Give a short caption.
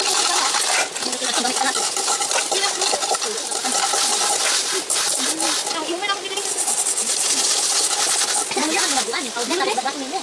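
Metal cooking pots being scoured by hand with gritty sand, a dense, rapid scraping that stops briefly a couple of times, with voices chatting alongside.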